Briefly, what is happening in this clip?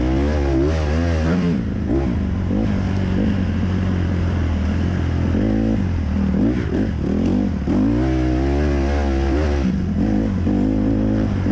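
Dirt bike engine heard from on the bike, revving up and down again and again as the rider works the throttle along a rough trail.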